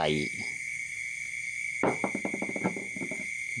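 Steady, high-pitched trilling of night crickets runs through. About two seconds in there is one sharp knock as a glass bottle is handled on the wooden boards.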